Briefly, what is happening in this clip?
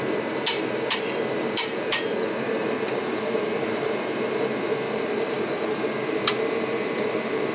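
A shop space heater's blower runs with a steady roar. Over it come scattered sharp metallic clicks, several in quick clusters, from a torque wrench and socket as the flywheel housing bolts are torqued down.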